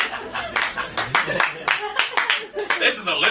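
Audience laughing and clapping in response to a punchline. Laughter at first, then many irregular claps.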